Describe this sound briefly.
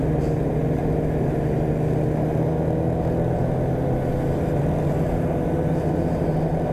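Polaris snowmobile engine running at a steady cruising speed, heard from the rider's seat, its pitch holding level throughout.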